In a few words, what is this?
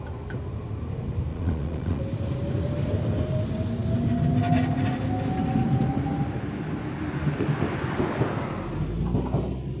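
electric train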